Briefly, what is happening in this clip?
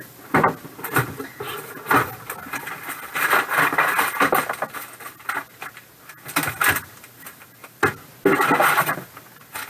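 Cardboard box being opened and card sleeves handled.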